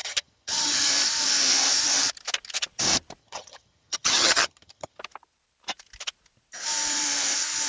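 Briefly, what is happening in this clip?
Cordless drill-driver driving screws into a wooden bar.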